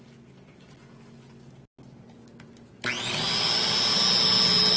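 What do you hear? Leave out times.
Electric hand mixer running in thick cooked soap paste, beating it to a creamy texture.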